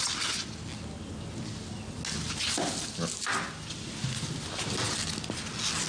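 Close handling noises: rustling of straw, then several sharp clicks and knocks of a small metal tool such as pliers being worked.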